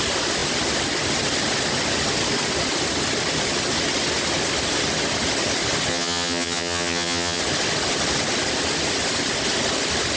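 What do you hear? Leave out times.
Huibang Falls, a tall waterfall, pouring down a rock face into its plunge pool: a steady rush of falling water.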